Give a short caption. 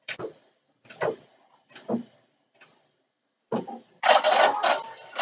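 Husqvarna Viking Designer Topaz 50 embroidery machine sewing a tack-down stitch on water-soluble stabilizer: a steady motor hum with a fast, even rattle of needle strokes.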